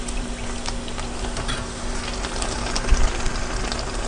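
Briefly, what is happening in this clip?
Bake dough deep-frying in hot vegetable oil: a steady sizzle of bubbling oil, with a few sharp knocks and a low hum underneath.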